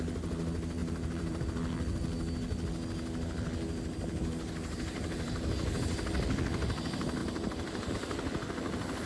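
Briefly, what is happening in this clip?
Bell 505 helicopter, with its single Safran Arrius turboshaft engine and two-bladed main rotor, hovering close by and setting down on the pad. The rotor and turbine run loud and steady throughout.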